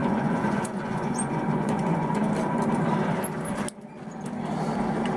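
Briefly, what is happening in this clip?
Steady hum of a running motor, with a few faint clicks.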